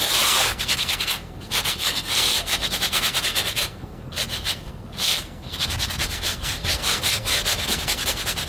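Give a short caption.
Oil paint being scrubbed and rubbed onto a large canvas in quick rough strokes, in runs with short breaks.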